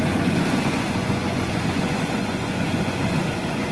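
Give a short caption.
Kubota DC70 combine harvester's diesel engine and machinery running steadily.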